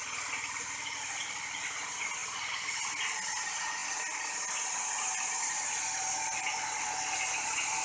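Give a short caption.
Stainless steel disk mill grinding corn kernels into flour, driven by a small petrol engine: a loud, steady rattling grind.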